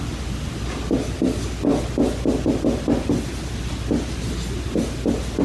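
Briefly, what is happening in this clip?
Dry-erase marker writing on a whiteboard.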